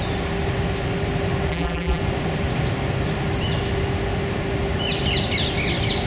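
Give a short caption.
Steady low rumble of distant city traffic with a faint constant hum.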